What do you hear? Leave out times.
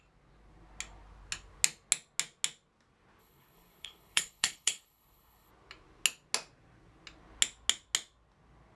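Light hammer taps on a metal drift, driving a new output oil seal into a BMW paralever final drive (bevel box). The taps come in short quick groups of two to five, with brief pauses between.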